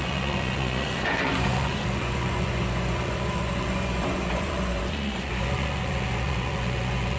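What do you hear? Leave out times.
JCB 3DX backhoe loader's diesel engine running steadily.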